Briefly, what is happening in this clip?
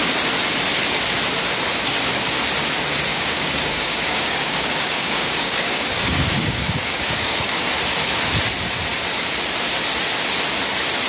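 Graupel (small soft hail) pelting down hard in a squall, a dense steady hiss of ice pellets striking an umbrella and the asphalt.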